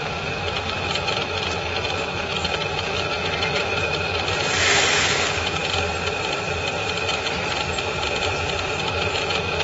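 Steady low mechanical hum, with a brief burst of hiss about four and a half seconds in.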